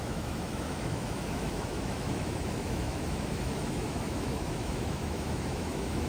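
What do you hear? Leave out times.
Waterfall pouring over a broad rock ledge into a rocky mountain river: a loud, steady rush of falling water that grows slightly louder.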